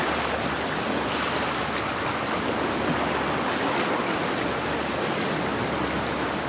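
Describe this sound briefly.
Ocean surf breaking on a beach.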